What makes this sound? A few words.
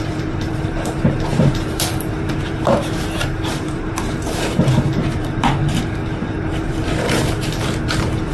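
hand tools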